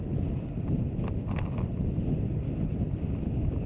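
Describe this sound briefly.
A car driving, heard from a camera mounted on it.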